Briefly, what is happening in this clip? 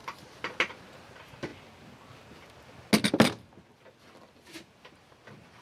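Scattered clicks and knocks of a lever-action grease gun and its hose being handled and coupled to a boat trailer's wheel-hub grease fitting.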